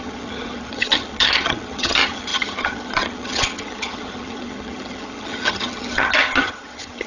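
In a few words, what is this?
plastic packaging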